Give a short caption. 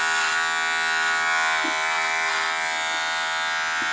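Small handheld electric dog-grooming trimmer running with a steady, faint buzz as its blade clips through a dog's curly coat.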